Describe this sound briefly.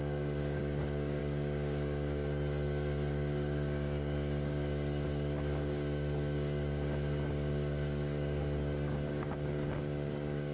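Boat motor running at a steady, unchanging speed while the boat cruises along, a constant drone.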